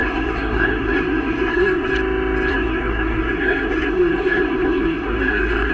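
Light propeller plane's engine and propeller droning steadily in level flight, a constant hum of several steady tones over a low rumble.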